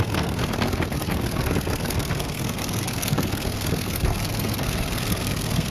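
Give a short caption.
P-40 Warhawk's V12 piston engine running steadily at low power as the fighter taxis, heard from inside the cockpit along with wind noise on the microphone.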